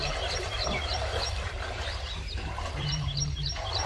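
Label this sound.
bird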